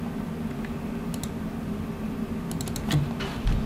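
A few faint computer clicks, a handful of short taps about a second in and again near the end, over a steady low hum of room tone.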